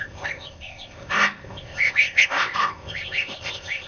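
Goslings and chicks peeping in quick, high calls, with louder, harsher goose calls about one and a half seconds in and again after two seconds.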